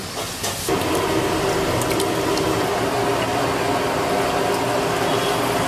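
A ladle mixing yogurt into marinated chicken pieces in a large pot, with soft squelching. Under it runs a steady, loud kitchen drone and hiss that starts abruptly about a second in.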